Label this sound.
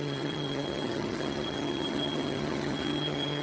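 machinery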